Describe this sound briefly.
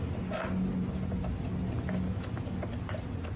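Cocktail muddler crushing cucumber, lime and cilantro in a glass, giving irregular small taps and clicks against the glass, over a steady low hum.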